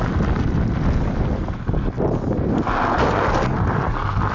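Wind buffeting the microphone of a bike-mounted camera, with the bicycle's tyres rolling over a gravel track; the rushing noise swells about three seconds in.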